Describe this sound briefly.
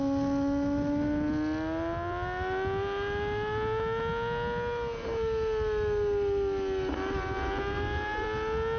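Racing motorcycle engine at high revs, heard onboard with wind rush. The revs sag and climb again as the throttle eases off and opens.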